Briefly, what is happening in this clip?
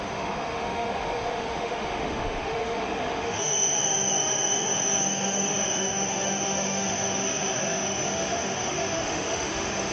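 W7 series Shinkansen train pulling into the platform and slowing, its cars rolling past with a steady rumble.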